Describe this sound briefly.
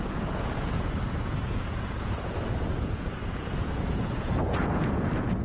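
UH-60 Black Hawk helicopter overhead, its rotors and downwash making a loud, steady rumble.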